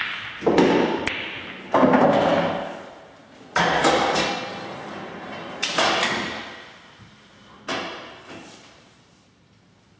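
Pool balls after a break-off shot knocking into the pockets and running away inside the table. There are about five sharp knocks a second or two apart, each trailing off over a second or more, and they go on after the balls on the cloth have come to rest.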